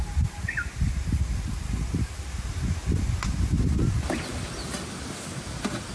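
Wind buffeting the microphone in uneven gusts, with a bird giving a few short falling chirps, and a single sharp click a little past the middle.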